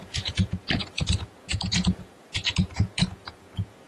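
Typing on a computer keyboard: a quick, irregular run of key clicks that thins out and stops near the end.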